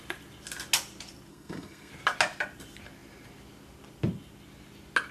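Plastic Polaris 380 pool-cleaner wheel parts clicking and clattering as they are handled and pried apart with a screwdriver, with a duller knock a little past three and a half seconds in.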